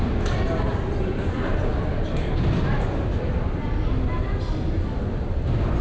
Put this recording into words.
(binaural) a few AB flights full with tourists arrived late at the same time at the Tegel airport. these were the last arrivals on this evening. plenty of tired and nervous people waiting for their luggage in the tight hall. each belt is fed with bags from at least two flights. scary clatter on the other side of the wall were the bags are put on the conveyor belts. as if the suitcases were shot out with a cannon on the belts.